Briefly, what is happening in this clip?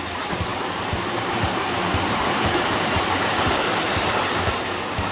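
A JR E257-series electric multiple unit passing on the line.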